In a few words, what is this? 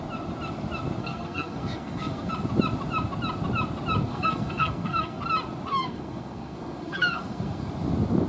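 animal call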